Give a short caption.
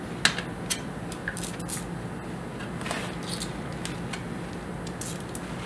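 Small stainless-steel parts, a bolt and collet cones, clicking and tapping lightly as they are picked up and slid together by hand; about seven light clicks scattered through, over a faint steady hum.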